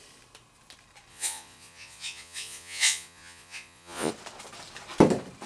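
A small metal Altoids tin being handled and put away: a few light metallic clicks and taps, the sharpest about four and a half seconds in.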